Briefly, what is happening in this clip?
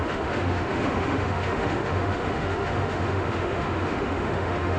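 Ford 3600 tractor's diesel engine running steadily, with no change in pace.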